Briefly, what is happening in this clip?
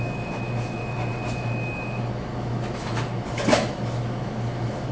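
Steady low hum of room tone.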